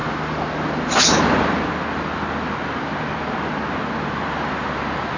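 Golf iron striking a ball off the tee about a second in: a single sharp crisp click with a brief high swish, over a steady low background rumble.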